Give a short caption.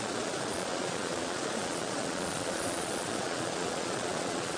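A shallow, rocky stream rushing steadily: an even, unbroken hiss of running water.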